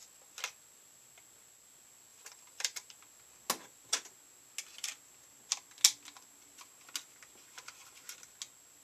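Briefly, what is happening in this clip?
AA batteries being pressed into the plastic battery compartment of a Panasonic portable cassette recorder and the recorder being handled.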